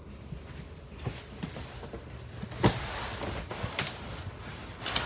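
Sofa-bed cushions being pulled off and handled: soft rustling and bumps, with a sharper knock about two and a half seconds in, over a low steady hum.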